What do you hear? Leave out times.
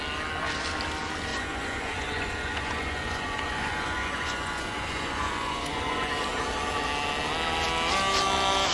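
Radio-controlled racing boat's small electric motor whining under way, its pitch rising and falling with the throttle.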